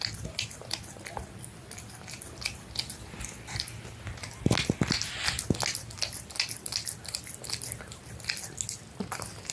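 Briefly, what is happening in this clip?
A cat eating soft wet food from a small tin: a faint, quick run of wet chewing and lapping clicks.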